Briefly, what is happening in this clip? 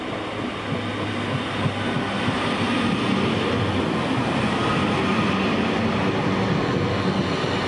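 Northern Class 331 electric multiple unit running along the station platform.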